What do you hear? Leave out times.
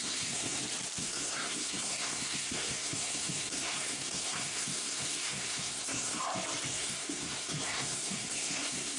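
Potato matchsticks and chhana frying in oil in a steel kadai, sizzling steadily, while a metal spatula stirs them, scraping and clinking against the pan again and again.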